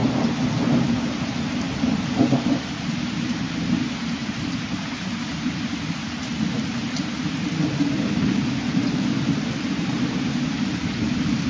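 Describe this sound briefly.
Thunderstorm.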